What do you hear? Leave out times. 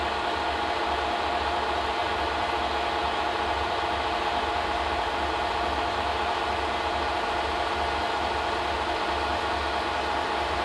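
Film projector running: a steady mechanical whir with a low hum underneath.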